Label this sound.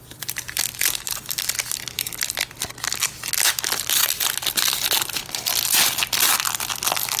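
card pack wrapper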